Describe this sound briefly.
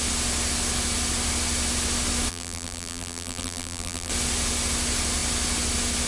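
Steady recording hiss with a low electrical hum and faint steady whines, unchanged throughout, with no speech or other events: the noise floor of an old recording during a long gap in the talk.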